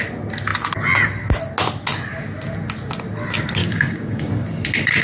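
Steel spoon cracking and prying open an eggshell over a glass bowl: a scattering of small clicks and taps, the sharpest about one and a half seconds in.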